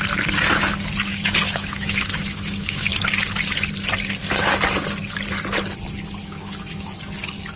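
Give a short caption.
Water from a garden hose pouring and splashing over raw lamb shanks in a perforated metal tray while hands rub and rinse the meat.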